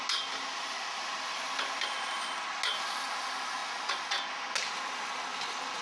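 Inline skates clacking sharply on hard ground, seven hard knocks at uneven spacing, over a steady background hiss.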